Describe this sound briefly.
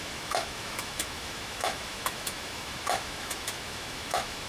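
Daisy PowerLine 901 multi-pump air rifle being pumped.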